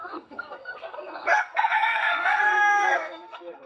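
Bantam chickens clucking, then a rooster crows once for about a second and a half, starting about one and a half seconds in. The crow is the loudest sound. Softer clucking follows.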